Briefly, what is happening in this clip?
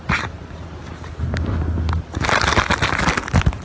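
Paper and clear plastic wrapping crinkling and rustling in irregular bursts as a homemade paper blind bag is handled and opened, with some tearing.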